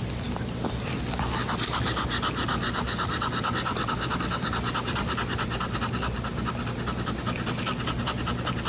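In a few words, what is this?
dog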